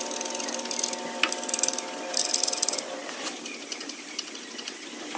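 Light metallic clicking and rattling as the clutch cover bolts are nipped up onto the tractor's flywheel with a hand tool. The clicks come in short clusters in the first half, with a few single clicks later. A faint steady hum underneath stops about halfway through.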